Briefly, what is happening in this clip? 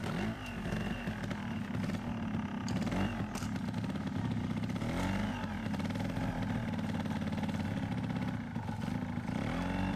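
Trial motorcycle engine blipped in short bursts of revs that rise and fall again and again, with low running between blips, as the bike is ridden slowly over rocks.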